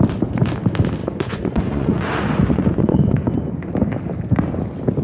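Fireworks and firecrackers going off all around: a dense, irregular crackle of overlapping pops and bangs, with a few louder reports and a brief hiss about two and a half seconds in.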